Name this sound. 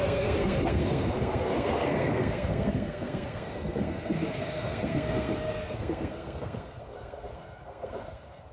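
train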